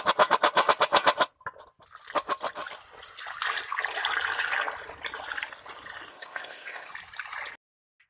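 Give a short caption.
Crispy fried pork rinds shaken in a stainless steel bowl.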